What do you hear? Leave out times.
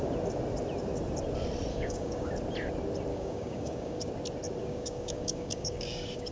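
Outdoor waterhole ambience.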